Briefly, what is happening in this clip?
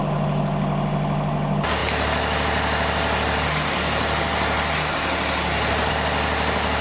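Wood-Mizer LT40 Wide band sawmill running under load, its engine droning steadily while the band blade saws along a log.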